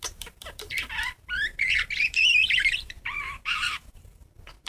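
Budgerigar warbling: a quick run of chirps, rising squeaky notes and clicks, loudest about halfway through and trailing off near the end.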